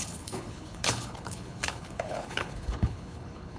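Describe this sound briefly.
Handling noise from a vinyl-covered speaker cabinet being lifted and turned on a table: several scattered light knocks and clicks, over a faint low hum.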